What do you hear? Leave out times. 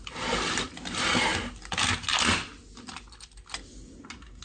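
Hands working the plastic chassis of a dismantled toy steam locomotive: scattered light clicks.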